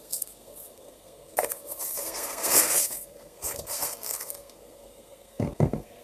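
Packaging being handled during unboxing: a bubble-wrap bag crinkling and cardboard and foam scraping and rustling in irregular spells, the longest about two and a half seconds in. Near the end come two dull knocks as a boxed battery is set down.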